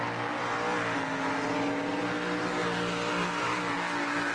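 Racing swamp buggy engines running hard as the buggies drive through the water; a steady engine note that shifts slightly in pitch.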